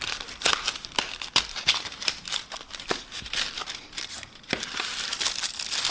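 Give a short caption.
Cardboard chocolate-bar box being handled and opened.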